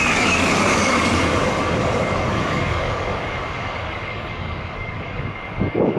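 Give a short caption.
TGV Duplex high-speed train passing at speed.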